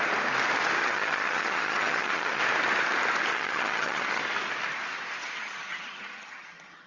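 Audience applauding, a dense steady clapping that swells and then dies away over the last couple of seconds.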